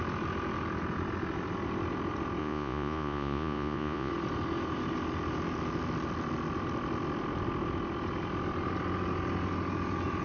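Quad bike (ATV) engine running steadily at an even speed, with no revving.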